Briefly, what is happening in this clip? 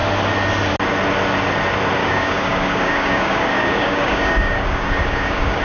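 Heavy diesel construction machinery running steadily.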